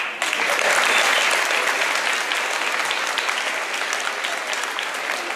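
Audience applauding, breaking out suddenly just after the start and then holding steady.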